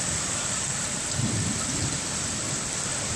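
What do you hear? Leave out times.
Heavy rain falling steadily on the ground and trees, an even hiss, with a few low rumbles swelling and fading.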